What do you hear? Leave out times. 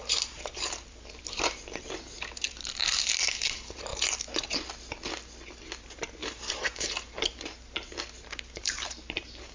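Crunching and chewing as a person bites into crispy chicken wings glazed in peanut butter and jam. Irregular sharp crunches come throughout, with a few louder bites.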